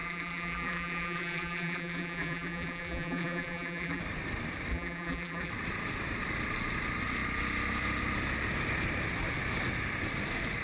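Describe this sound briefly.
Yamaha Ténéré single-cylinder motorcycle engine running on the move, heard from the bike's own handlebar mount with wind noise over the microphone.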